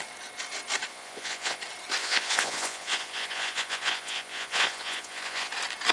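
Belt knife shaving the edge of a soft cedar stretcher board: a faint, irregular run of short scraping strokes.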